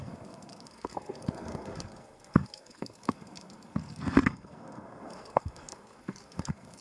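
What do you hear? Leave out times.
Scuba diver breathing through a regulator underwater.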